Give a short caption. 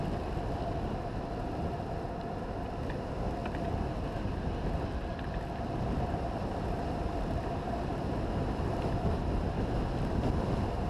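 Wind rushing over the camera microphone and mountain bike tyres rolling over a hard-packed dirt road on a fast downhill descent, with a steady hum throughout.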